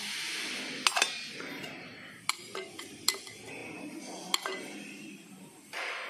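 Metal food tins clinking against one another and the stainless steel table as they are handled: about five sharp clinks spread over a few seconds.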